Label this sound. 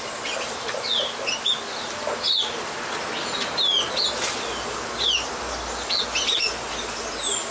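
bird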